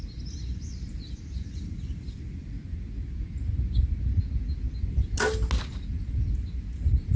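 Compound bow shot about five seconds in: two sharp cracks roughly a third of a second apart as the string is released and the arrow leaves.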